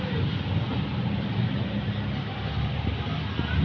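A motor vehicle engine running steadily close by, a low rumble.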